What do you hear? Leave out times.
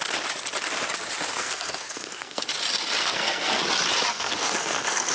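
Snowshoes crunching on packed snow and towed sleds scraping along the snow, passing close by.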